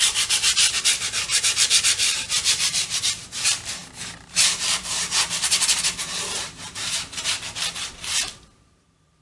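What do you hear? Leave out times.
Grip tape being sanded along the edge of a freshly gripped skateboard deck.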